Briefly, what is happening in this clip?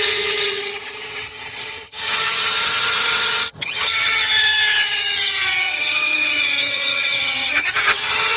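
High-speed rotary tool with a carbide sanding drum whining as it grinds into wood. Its pitch falls and rises again as it bites. The sound cuts off abruptly a few times.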